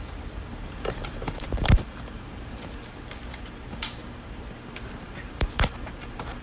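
Clicks and knocks of a small sound card and its cables being handled and set down on a tabletop, over a low steady hum. The loudest knock comes about two seconds in, a quick double knock just before six seconds, and another knock around seven seconds.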